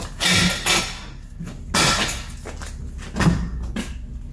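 Metal knocks and clunks from a steel lower control arm and coil spring being wrestled into position by hand: four separate knocks, the sharpest about two seconds in.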